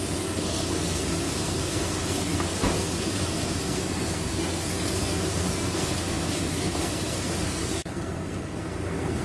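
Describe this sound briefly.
Thinly sliced onions sizzling steadily in hot mustard oil in a pan.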